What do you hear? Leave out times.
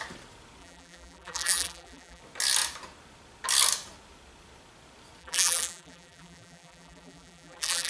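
Socket ratchet wrench clicking as nuts are tightened on bolts.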